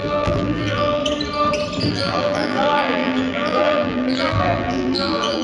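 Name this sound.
basketball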